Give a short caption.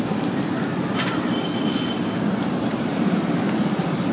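Outdoor ambience: a steady low background murmur.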